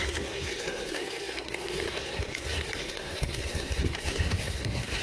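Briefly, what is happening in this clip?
Manual stick (MMA) welding arc burning a 2.5 mm rutile electrode on 4 mm steel tube, fed by an inverter welder: a steady sizzle with fine irregular crackling that holds without a break.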